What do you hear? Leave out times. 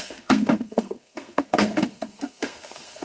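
Wood being chopped with a blade.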